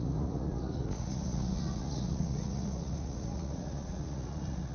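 Steady high-pitched insect drone, suddenly louder about a second in.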